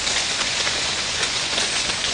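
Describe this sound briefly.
Forest ambience from a trail camera.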